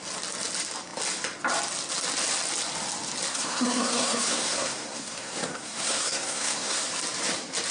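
Plastic bag crinkling and rustling on and off as a pair of shoes is bundled into it by rubber-gloved hands.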